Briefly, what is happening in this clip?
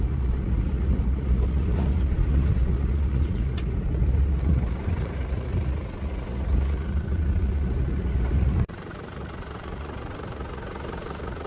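Ute's engine running as it crawls along a rough bush dirt track.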